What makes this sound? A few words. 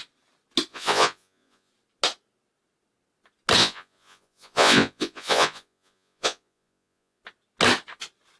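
dart blaster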